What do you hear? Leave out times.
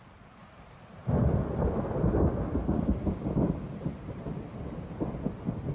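Thunder.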